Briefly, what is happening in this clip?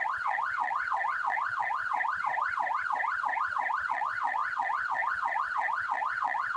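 Australian police car siren on its yelp setting.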